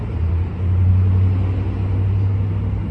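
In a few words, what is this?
electric train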